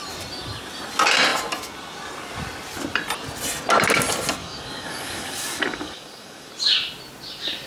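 Two sharp metallic clacks, about two and a half seconds apart, from the cam and push-rod valve gear of a homemade compressed-air engine, over faint steady background noise that cuts off about five and a half seconds in.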